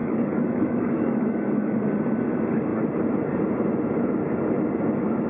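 Steady roar of the engines and rushing air inside the cabin of an Airbus A320 on final approach.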